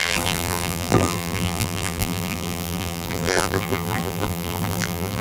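Hot oil sizzling briefly as fried pork is lifted from the pan with a metal skimmer, then quiet with one sharp click about half a second in and a short rustle a little past halfway.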